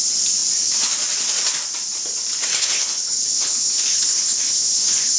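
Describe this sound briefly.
Steady high hiss of steam venting from a flameless self-heating cooker (Eco Magic Cooker), its heat pack reacting with water to boil the ramen broth. Over it come scattered crinkles and clicks of instant-ramen soup sachets being torn open and shaken into the pot.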